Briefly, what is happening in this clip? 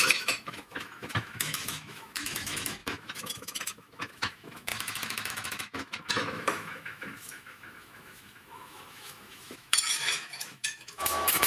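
A run of workshop sounds.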